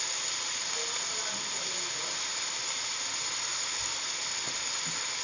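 Chicken giblets and feet being sautéed in a hot wok, sizzling with a steady, even hiss.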